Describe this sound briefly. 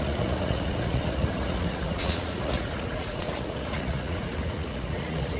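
Passenger train wheels rolling over curved station pointwork: a continuous rumble with sharp clicks as the wheels cross rail joints and crossings.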